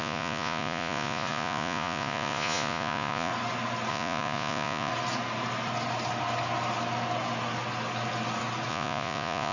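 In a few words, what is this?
kitchen equipment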